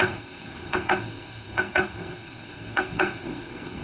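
Control-panel buttons of a Miele G6410SC dishwasher pressed four times, about a second apart, each press a light double click. The presses step through the wash programmes.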